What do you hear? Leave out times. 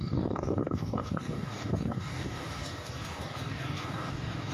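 Motorcycle engine running steadily on the move, with the rush of road and passing traffic.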